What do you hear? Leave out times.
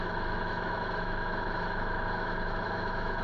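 Vehicle engine running steadily while cruising, a constant hum with a low drone, heard through an onboard camera.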